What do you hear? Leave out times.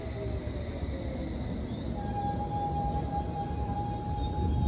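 London Underground S Stock train braking into a platform: the motor whine falls in pitch as it slows.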